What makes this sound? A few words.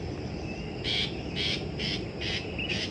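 shrike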